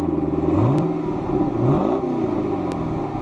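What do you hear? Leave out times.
2014 Chevrolet Camaro SS's 6.2-litre V8 exhaust idling just after a start.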